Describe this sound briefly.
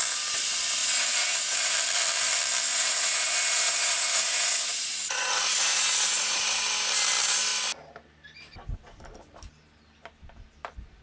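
Table saw cutting through a hardwood board.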